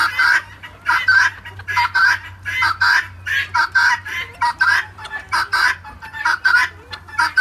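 A flock of chickens clucking: a steady run of short, sharp calls, about three a second.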